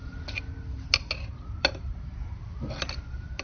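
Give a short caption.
Irregular metallic clicks and clinks of a 17 mm wrench working the pressure-hose fitting on a Mercedes M273 engine's hydraulic suspension pump as the hose is loosened.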